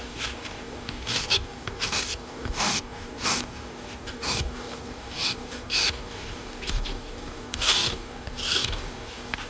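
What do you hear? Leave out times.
Folding whittling knife (Flexcut Whittlin' Jack) slicing shavings off a small wooden bee blank.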